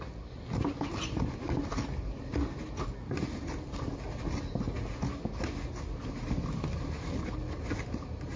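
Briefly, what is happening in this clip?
Handling noise: the corrugated plastic hose of an electric paint sprayer being handled with rubber-gloved hands, giving scattered scrapes, rustles and clicks, with a few sharper knocks spread through. The sprayer is not running.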